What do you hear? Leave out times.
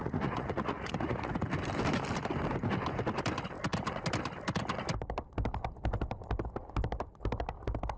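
Horse galloping.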